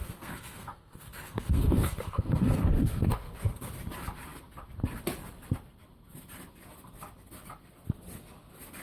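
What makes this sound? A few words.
cat toy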